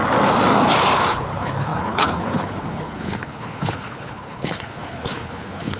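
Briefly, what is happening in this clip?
A car passes.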